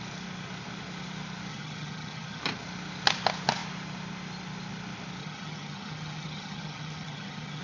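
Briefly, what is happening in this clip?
A steady low mechanical hum.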